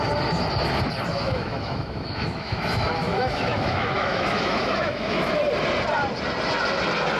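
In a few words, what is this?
jet aircraft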